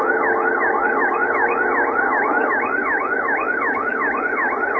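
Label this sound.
police siren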